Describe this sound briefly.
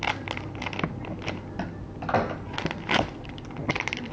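Plastic glow-stick packaging being pulled open and handled: irregular crinkling and clicking.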